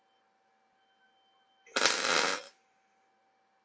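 A short MIG welding arc on steel plate: one burst of arc crackle lasting under a second, starting about halfway in and stopping abruptly.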